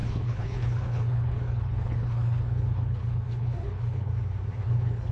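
Twin Vee boat's outboard engine running steadily, a low even drone with wind and water noise over it.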